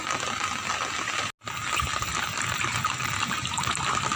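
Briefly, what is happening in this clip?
Water trickling and lapping around a bamboo lift net and its pole being worked in a flooded river.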